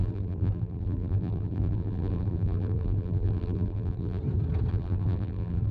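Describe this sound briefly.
Jet airliner on its landing roll, heard from inside the cabin over the wing: a loud, steady rumble of engines, airflow and wheels on the runway just after touchdown, with the spoilers raised.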